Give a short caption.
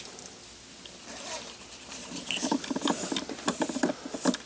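Scissors snipping at a fly's wool head as it is trimmed, with rustling of the wool and tying tools.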